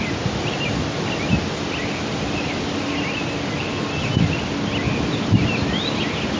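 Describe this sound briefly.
Outdoor ambience of small birds chirping repeatedly, with a couple of short trills. There are a few low thumps of wind on the microphone.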